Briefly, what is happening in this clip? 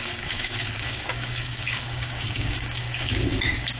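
Egg omelet with wild greens sizzling and crackling in a nonstick frying pan.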